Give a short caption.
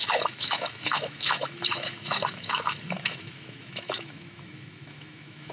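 Hands scooping and splashing in a shallow muddy puddle.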